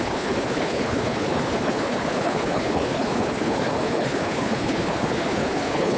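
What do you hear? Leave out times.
Flowing water rushing steadily, an even hiss-like wash with no breaks or changes.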